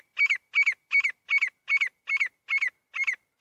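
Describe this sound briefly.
Grey francolin calling.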